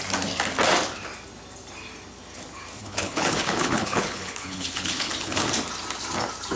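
Foil balloon being slapped and crinkled by small hands: one sharp slap about half a second in, then a stretch of crinkly rustling and light taps.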